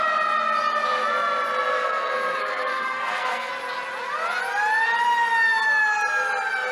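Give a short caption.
Several fire truck sirens wailing at once, overlapping.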